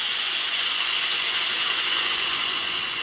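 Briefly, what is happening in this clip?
Compressed air hissing through the air line and fitting of a Festo double-bellows pneumatic cylinder.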